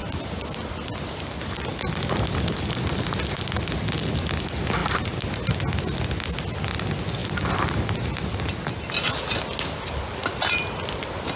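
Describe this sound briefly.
Campfire of logs and dry branches burning, crackling faintly with many scattered sharp pops and snaps.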